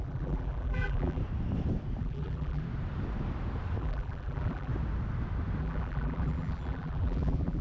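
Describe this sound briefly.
Steady low road and wind rumble from a car driving in traffic.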